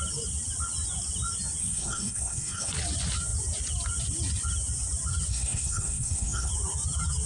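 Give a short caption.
A steady, high-pitched chorus of insects.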